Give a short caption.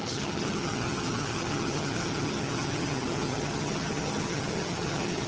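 Diesel-electric locomotive (State Railway of Thailand Hitachi 4513) pulling out at low speed, its diesel engine running loudly and steadily under load as it passes close by.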